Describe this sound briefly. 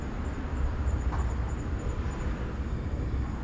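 Outdoor background noise.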